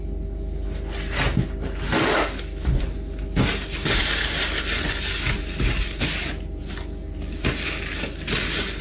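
Paper towel rustling and rubbing over a wooden chopping board, with a few knocks on the board and one loud, short rustle about two seconds in, over a low steady hum.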